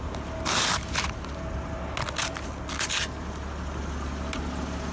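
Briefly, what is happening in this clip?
Truck engine idling low and steady, with a few short crunching noises of snow being disturbed.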